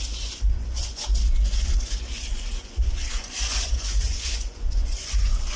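Plastic sheet crinkling and rustling in several short spells as a thin raw dough tortilla is peeled off it by hand, over a steady low hum.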